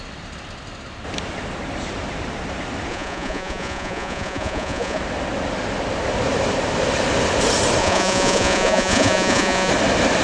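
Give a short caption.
Diesel-hauled freight train passing close: the locomotive goes by and a long string of open freight wagons follows, wheels clattering over the rails.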